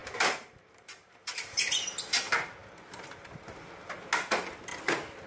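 A series of sharp, irregular knocks and clatters, about eight over a few seconds, over a low rumble that drops away briefly about half a second in.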